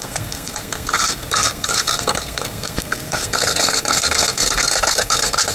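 Stirring rod scraping and clicking against the inside of a thin plastic cup while ferrous sulfate (iron vitriol) is stirred into hot water to dissolve it: rapid, irregular strokes that grow busier and louder about halfway through.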